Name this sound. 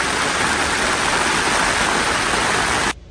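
rain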